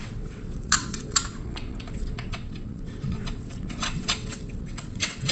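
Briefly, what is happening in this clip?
Scattered light clicks and taps of metal hardware being handled as a truck-style GM alternator is fitted and its bolts started by hand on an LS engine's accessory drive bracket, over a faint steady hum.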